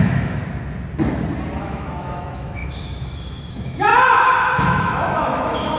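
A volleyball being struck hard at the start and again just over a second later, each hit echoing in a large hall. About three and a half seconds in, a player shouts loudly.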